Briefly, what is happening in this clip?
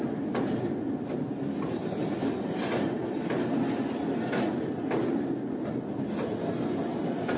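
Pakistan Railways passenger coaches rolling directly over the camera: a loud, steady rumble of steel wheels on the rails, with repeated clacks as the wheelsets pass.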